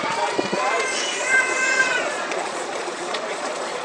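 Footsteps of a large crowd of runners on a wet road, with spectators' voices; about a second in, one voice calls out a long, high held note lasting about a second and a half.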